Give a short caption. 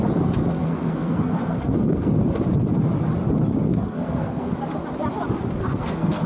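Wind buffeting the camera microphone in uneven low rumbling gusts, with indistinct voices of people nearby.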